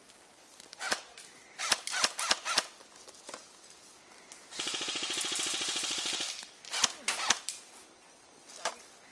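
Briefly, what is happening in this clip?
Airsoft guns firing: scattered single shots and a quick string of about six.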